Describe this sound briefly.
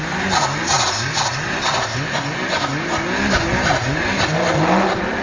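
Snowmobile engine revving hard in deep powder, its pitch rising and falling again and again as the throttle is worked.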